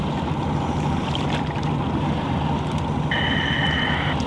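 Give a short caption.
Inflatable boat's outboard motor idling steadily.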